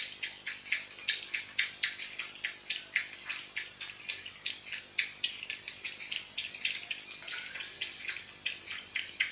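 Cat lapping water, a faint quick run of laps at about four a second.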